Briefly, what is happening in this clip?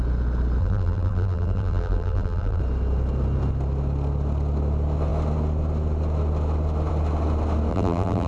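Light single-engine plane's piston engine and propeller heard from inside the cockpit at low power on the ground.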